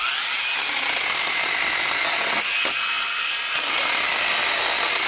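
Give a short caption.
Hychika 18 V one-handed cordless chainsaw with a brushless motor cutting wood. The motor's whine dips and rises as the chain bites.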